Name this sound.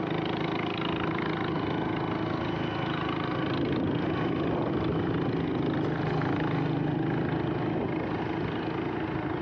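combine harvester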